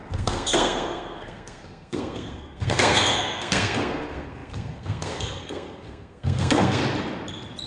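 A squash rally: sharp racket strikes and the ball smacking off the walls about once a second, each one echoing in the hard-walled court, with sneakers squeaking on the hardwood floor.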